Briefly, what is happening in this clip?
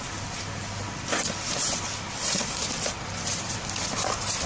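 A cardboard shipping box handled and turned over by hand: scattered soft rustles, scrapes and taps of the cardboard, over a steady low hum.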